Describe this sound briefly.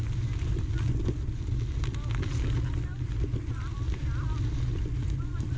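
Steady low rumble of wind on the microphone and riding noise from a bike rolling along a dirt singletrack.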